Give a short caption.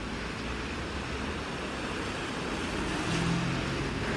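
Steady rain and the swish of car tyres on a wet road, with the low rumble of traffic.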